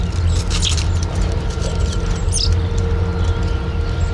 One advantage of an audio stream is the mics are left alone - no humans are present. This means that wildlife sometimes comes very close and maybe even investigates. One hears this happening without really knowing who is there. It could be a falling leaf, a hungry mouse, a breath of wind or a fluttering bird.
Brandenburg, Deutschland